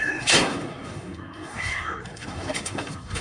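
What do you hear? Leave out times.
Domestic cats meowing.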